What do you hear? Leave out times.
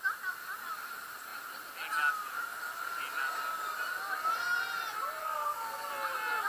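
Riders' voices and calls on a river-rapids raft ride, thin and muffled as picked up through a waterproof camera housing.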